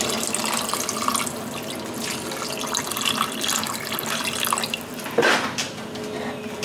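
A thin stream of water pouring and splashing into a pot of chicken in broth, filling it. There is one sharp knock a little before five and a half seconds in.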